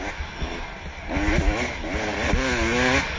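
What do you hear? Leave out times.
Dirt bike engine revving up and down again and again as the bike is ridden over rough, rutted trail, under a steady rumble of wind on the helmet camera.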